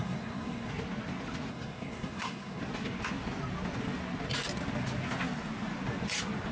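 A handful of sharp clicks and taps, about a second apart and loudest near the end, as test-wire ends are pushed onto the pins of a Bosch EDC17 engine control unit's connector. A low steady hum runs underneath.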